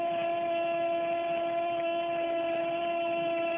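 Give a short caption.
Spanish-language football commentator's long goal cry.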